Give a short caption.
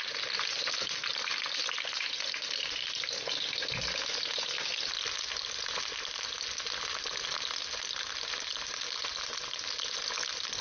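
Green bell pepper strips frying in hot oil in a non-stick pan: a steady, dense sizzle full of fine crackles.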